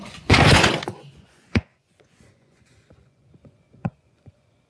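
A loud crash of something being knocked over, lasting about half a second, then a sharp knock soon after and a smaller one about two seconds later.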